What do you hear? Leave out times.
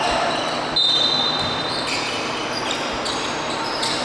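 Basketball game on a hardwood court: a ball bouncing and sneakers squeaking on the floor.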